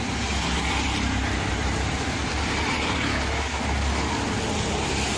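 Road traffic passing close by on a wet road: car engines and tyre noise, a steady rumble that is loudest about a second in.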